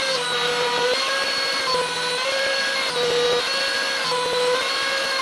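CNC machine's compact router running and milling plywood, with dust extraction drawing air. A steady high whine whose pitch dips slightly about once a second as the bit loads up in the cut.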